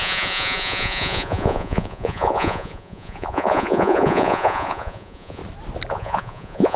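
Fly reel's ratchet drag buzzing as a hooked rainbow trout takes line, cutting off sharply about a second in. Then splashing in the water as the fish fights close in.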